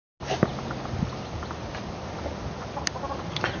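Silence, then from about half a second in a faint outdoor background with a low hum, a few faint animal calls and a sharp click about three seconds in.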